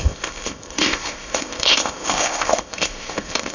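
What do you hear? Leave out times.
Pale pink slime being stretched and squeezed by hand, giving off irregular sticky crackles and pops.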